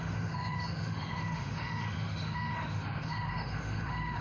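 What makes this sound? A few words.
reversing alarm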